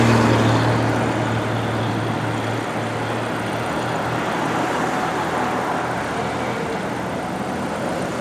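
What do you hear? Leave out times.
Road traffic: cars and pickup trucks driving past one after another, engines running and tyres on the asphalt, each swelling and fading as it passes.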